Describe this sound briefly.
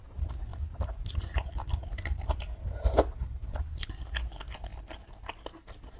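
Close-miked eating of spicy noodle soup: wet chewing and slurping of broth, with many short sharp mouth clicks and a few longer slurps.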